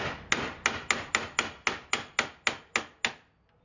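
Hammer blows on a steel punch, driving a part out of a steel suspension arm: about a dozen sharp strikes that come quicker, up to roughly four a second, and stop a little over three seconds in.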